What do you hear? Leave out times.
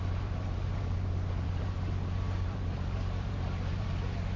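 Motor of an open canal tour boat running steadily under way, a constant low hum with water washing along the hull.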